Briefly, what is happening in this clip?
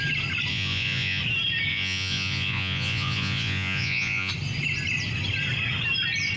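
Many small birds chirping and calling at once, dense overlapping short notes and quick trills, over a low steady hum.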